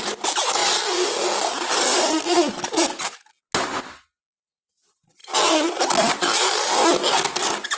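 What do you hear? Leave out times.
Hands rubbing and squeezing inflated rubber party balloons.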